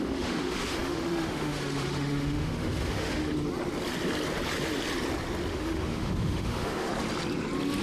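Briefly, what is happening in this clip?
Stand-up jet ski engine revving up and down over and over as the craft spins and drifts, its pitch rising and falling, with the hiss of water spray.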